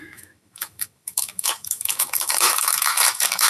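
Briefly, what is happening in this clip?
A new speedcube and its plastic packaging being handled: a few scattered small plastic clicks.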